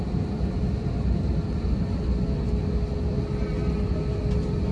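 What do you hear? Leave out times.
Airbus A320 cabin noise while taxiing: the steady low rumble of the jet engines near idle, with a whine that slowly falls in pitch.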